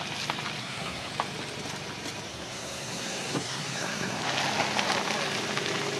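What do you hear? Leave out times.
Steady rushing road and wind noise heard from a moving vehicle, swelling a few times.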